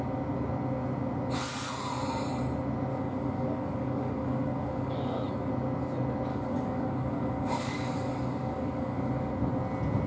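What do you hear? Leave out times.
Hakone Tozan Railway electric train, heard from inside the cab, giving a steady hum with several constant tones.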